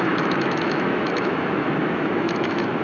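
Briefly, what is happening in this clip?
Korail Bundang Line electric subway train pulling away into the tunnel, its running rumble steadily fading as it recedes.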